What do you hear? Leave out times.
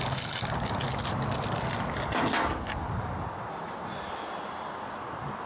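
Metal parts and tools clinking and knocking against each other in rapid clicks.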